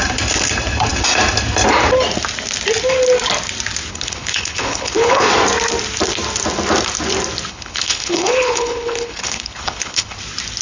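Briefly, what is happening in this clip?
Breakfast sizzling in a frying pan, with a utensil clinking and scraping against the pan as the food is stirred and turned.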